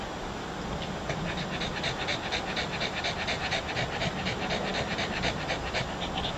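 Small long-haired dog panting quickly and faintly, about five breaths a second, starting about a second in.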